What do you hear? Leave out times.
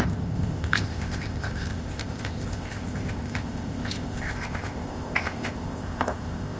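Small electrical components being handled and set down on a steel mounting plate: irregular light clicks and taps, a few sharper than the rest, over a steady low hum.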